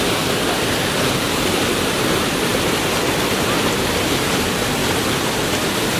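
Steady rushing of water, an even hiss with no breaks or strokes.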